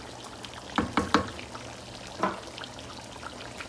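Adobo sauce simmering in a pan with a steady light bubbling crackle. A wooden spatula knocks against the pan three times in quick succession about a second in and once more, softer, about a second later.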